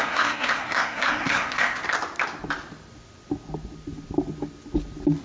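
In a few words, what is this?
applause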